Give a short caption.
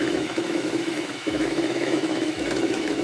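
Electric hand mixer running steadily, its twin beaters whisking cake batter in a bowl.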